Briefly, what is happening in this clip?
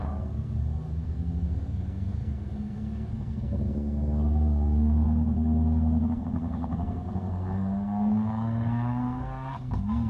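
Several race cars' engines passing one after another through a hairpin at modest speed, each revving up and falling back as it drives out of the turn.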